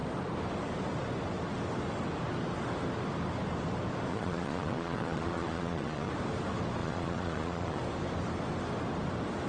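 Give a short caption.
Industrial mining-site ambience: heavy machinery running in a steady, unbroken wash of noise with a low hum underneath and no distinct impacts.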